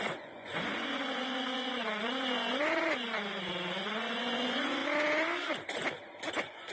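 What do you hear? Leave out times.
FPV quadcopter's brushless motors and propellers whining as heard from its own onboard camera, the pitch gliding up and down with the throttle.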